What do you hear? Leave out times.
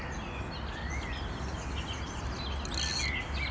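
Small birds chirping and singing, many short calls and quick rising and falling notes, over a steady low hum.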